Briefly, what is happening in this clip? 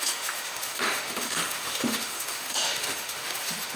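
Steel tire irons clinking and scraping against a spoked dirt-bike rim as the tire bead is levered off: scattered knocks and clicks.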